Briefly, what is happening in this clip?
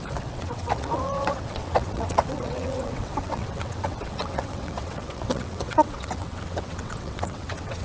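Chickens clucking softly and faintly.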